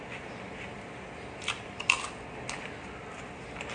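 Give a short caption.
Close-miked crunching and chewing of raw cucumber: a string of short crackly clicks.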